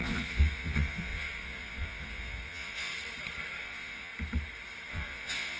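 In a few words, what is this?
hockey goal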